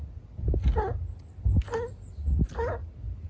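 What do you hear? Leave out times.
Komodo dragon swallowing a whole chicken carcass.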